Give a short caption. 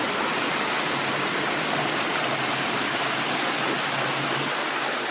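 Small waterfall spilling over rock into a rocky stream: a steady rush of falling and splashing water.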